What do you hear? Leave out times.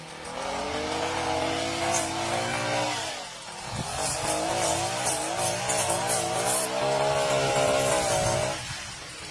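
Brush cutter engine running at high revs.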